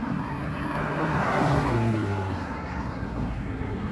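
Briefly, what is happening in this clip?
A Maruti Suzuki Swift and a Tata Tiago racing past at speed.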